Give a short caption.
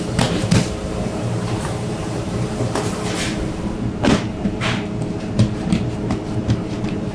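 Scattered sharp clicks, knocks and crinkles of sheet pans and plastic wrap being handled and dough being worked by hand on a worktable, over a steady low hum.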